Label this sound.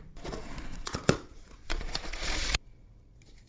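packaging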